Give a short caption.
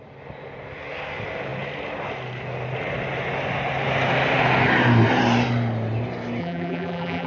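Rally jeep driving fast toward the listener along a sandy dirt track.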